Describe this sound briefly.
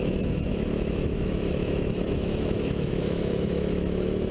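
KTM RC 390's single-cylinder engine running under way, its pitch rising and falling gently with the throttle, over a constant rush of wind noise.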